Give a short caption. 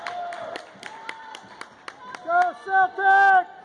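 Basketball dribbled on a hardwood gym floor, its bounces echoing in the hall, over the voices of players and spectators.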